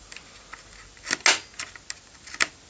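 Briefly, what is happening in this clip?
Input-selector push buttons on a Unitra WS 330 stereo amplifier being pressed: a run of faint clicks.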